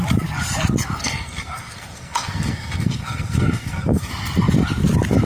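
Two large dogs walking on leashes over a dirt road: irregular footfalls and scuffing with breathing, and two sharp clicks about halfway through.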